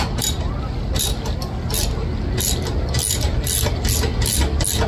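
Ratchet wrench clicking in short, irregular spurts while bolts are run in to test-fit them on a small fabricated metal plate, over a low steady hum.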